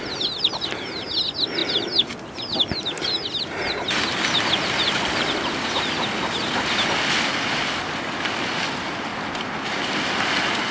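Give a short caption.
Chickens calling: a rapid stream of short, high, falling chirps over lower clucking.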